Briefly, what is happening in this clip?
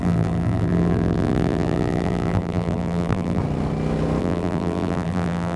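Kawasaki Vulcan 900's V-twin engine running under way as the motorcycle rides. The pitch climbs as it accelerates.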